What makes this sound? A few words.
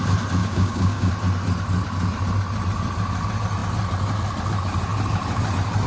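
car engine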